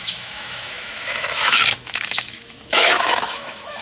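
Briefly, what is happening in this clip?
Steel trowel scraping and knocking against concrete blocks as wet mortar is spread and smoothed, in scattered sharp strokes.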